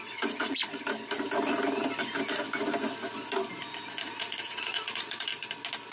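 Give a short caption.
Spatula scraping and clicking against a steel frying pan while vegetables are stir-fried, in fast irregular taps.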